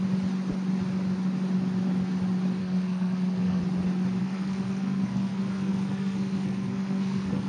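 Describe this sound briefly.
Tow boat's engine running steadily at towing speed.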